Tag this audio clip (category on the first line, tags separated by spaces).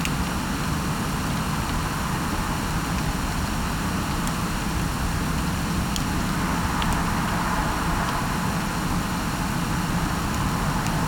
Soundscapes > Nature
raspberry-pi soundscape